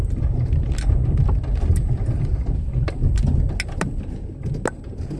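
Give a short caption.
Car cabin sound while driving slowly over a rutted, muddy dirt road: low engine and road rumble with scattered clicks and knocks.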